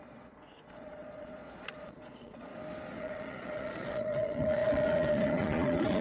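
Traxx electric locomotive hauling a container freight train, approaching and passing close by. Its sound grows steadily from faint to loud, a rumble of wheels on rails carrying a steady whining tone, with a single sharp click about one and a half seconds in.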